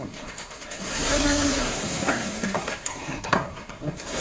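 Electric sewing machine stitching a seam in a steady run, with a few sharp clicks; it stops briefly a little past three seconds in and starts sewing again near the end.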